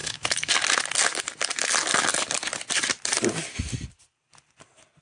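Plastic-foil wrapper of a Panini Mosaic football card pack being torn open and crinkled by hand, a dense crackle for about three seconds, followed by a short dull handling sound as the cards are pulled out.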